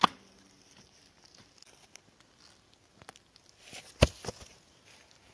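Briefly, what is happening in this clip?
Scattered sharp knocks and clicks, about six in all, with quiet between them.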